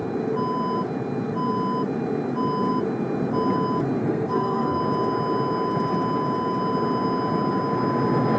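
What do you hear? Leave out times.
Audi parking-sensor warning beeping inside the cabin, set off by the car-wash brushes and spray around the car.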